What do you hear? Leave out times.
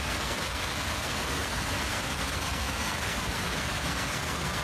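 Waterfall rushing, a steady, unbroken wash of falling water.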